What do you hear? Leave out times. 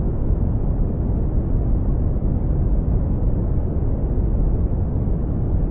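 Steady brown noise: an even, deep rushing hiss, strongest in the bass with little treble, unchanging throughout.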